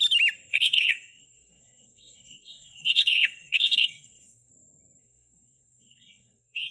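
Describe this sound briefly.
Sooty-headed bulbul singing.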